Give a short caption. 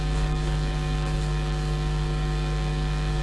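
Steady electrical mains hum with a buzzy row of overtones on the broadcast audio.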